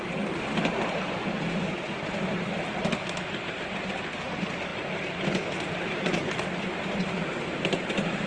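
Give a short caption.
Miniature ride-on railway train running along the track: a steady rumble of wheels on the rails, with now and then a sharp click.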